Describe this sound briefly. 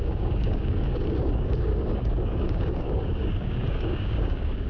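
Mountain bike on studded tyres riding a trail.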